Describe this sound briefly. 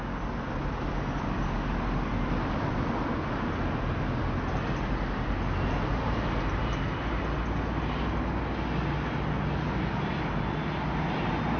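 Airbus H145 rescue helicopter's twin turbine engines and rotor running: a steady drone with a faint high whine.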